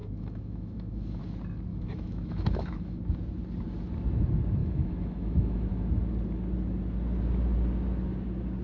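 Toyota Prado four-wheel drive driving, its engine giving a steady low drone that grows a little louder in the second half, with a few short knocks and rattles from bumps in the track around the middle.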